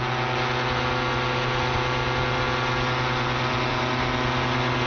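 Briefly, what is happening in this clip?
Paramotor engine and propeller running steadily in flight at a constant throttle, a continuous pitched drone over a hiss of rushing air.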